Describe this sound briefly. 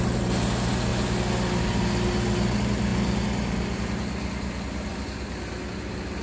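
Diesel engine of a Ponsse Buffalo forwarder idling steadily.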